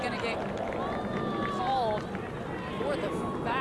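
Voices calling out across an open soccer pitch in several short shouts, over steady crowd and field noise.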